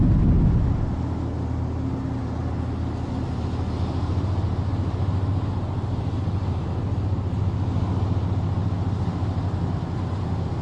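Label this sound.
wind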